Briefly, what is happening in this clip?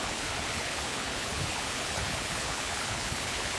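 Steady rushing noise of a waterfall, two thin streams pouring down a rock face, with irregular low rumbles of wind on the microphone in the later part.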